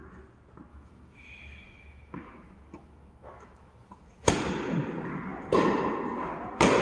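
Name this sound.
tennis racket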